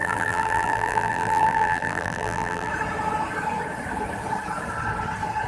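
MRT-3 CKD Tatra RT8D5M light rail cars running past close by on elevated track: a steady rumble of wheels on rail with a high steady whine over it, easing off slightly toward the end.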